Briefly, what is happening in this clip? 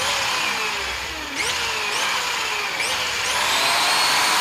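Milwaukee rotary buffer with a wool pad cutting compound on car paint to remove sanding scratches. It spins up with a rising whine, runs steadily.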